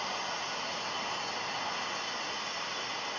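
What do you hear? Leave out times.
Zillertalbahn narrow-gauge steam tank locomotive 'Zillertal' moving slowly with its safety valves blowing off.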